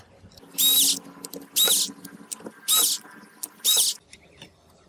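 Screwdriver backing a mounting screw out of a cassette recorder's speaker frame: four short high squeaks about a second apart over a low steady hum, after a sharp click at the start.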